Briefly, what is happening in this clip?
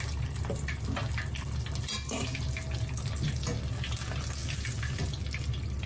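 Battered cod deep-frying in a pot of hot oil: continuous bubbling and crackling.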